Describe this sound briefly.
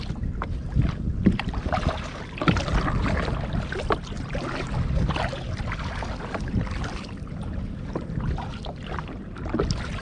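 Kayak being paddled: a double paddle's blades dipping and splashing in a steady run of strokes, with water sloshing against the hull.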